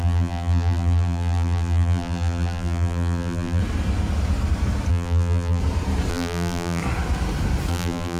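Chevrolet 6.0-litre Vortec V8 idling, heard from inside the cab as a steady low rumble.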